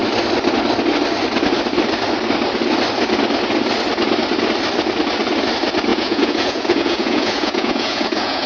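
Pakistan Railways passenger coaches passing at high speed: a loud, steady rumble and rattle of wheels running over the rails.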